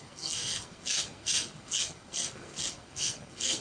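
Mühle R106 open-comb safety razor with a Gillette Wilkinson Sword blade scraping through lathered stubble on the cheek during the first pass, in short, quick strokes about two or three a second. Faint.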